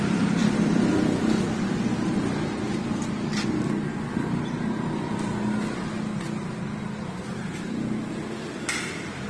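A motor vehicle engine running steadily, a low hum that fades slowly. Near the end come three sharp clicks in quick succession.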